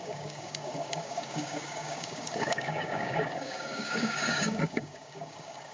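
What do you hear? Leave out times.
Underwater scuba breathing through a regulator.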